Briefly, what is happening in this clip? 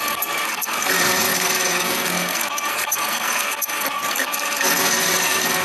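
Machine spindle running with its toothed cutter cutting the teeth of a small gear blank held in a dividing head, a steady whine with cutting noise under a flow of coolant, broken by a few sharp clicks and abrupt changes.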